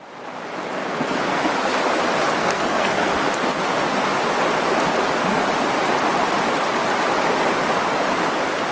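Rushing stream water running over rocks as a steady rush, fading in over the first second and fading out at the end.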